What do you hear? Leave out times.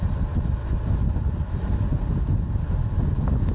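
Wind buffeting the microphone of a handlebar-mounted camera on a road bike descending at speed: a heavy, unsteady low rumble with occasional short knocks.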